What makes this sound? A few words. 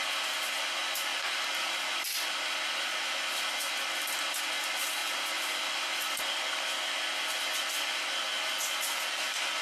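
masking tape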